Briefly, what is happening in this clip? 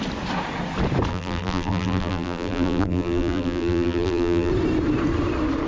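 Mountain bike rolling down a dirt singletrack: tyre and trail noise with wind rush on the microphone.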